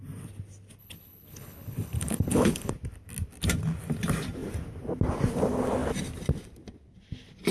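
Hands working rubber hoses and plastic wiring connectors on an engine's upper intake: irregular rubbing and scraping with several sharp plastic clicks.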